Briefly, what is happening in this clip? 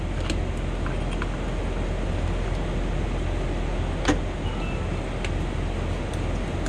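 Hand-tool work on a car's bare door frame.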